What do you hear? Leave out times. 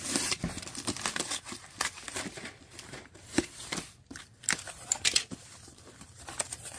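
Box cutter slitting packing tape on a small cardboard box, with the cardboard flaps rustling, scraping and knocking as the box is turned and pulled open: an irregular string of sharp clicks and scrapes.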